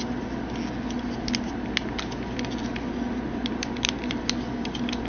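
Plastic parts of a hand-held 52Toys BeastBox BB-38 Gunpowder transforming figure being worked by hand, with scattered sharp clicks as its panels and tabs snap and peg into place.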